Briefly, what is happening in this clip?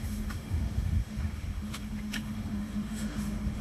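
Close-up eating sounds: chewing with scattered sharp mouth clicks and lip smacks, over a steady low hum and rumble.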